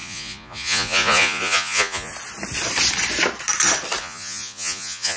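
Paper envelope being folded and creased flat by hand: irregular rustling and crinkling of the paper, with a few sharp ticks and taps.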